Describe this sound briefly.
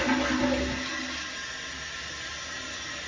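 Toilet flushing.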